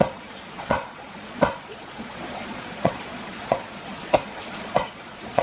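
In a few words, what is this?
bamboo strikes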